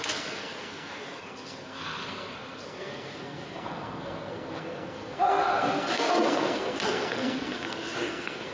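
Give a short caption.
Indistinct voices echoing in a large hall.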